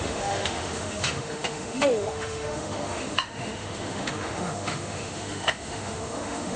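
Meat sizzling on a buffet grill, a steady hiss, with several sharp clinks of metal tongs and china plates.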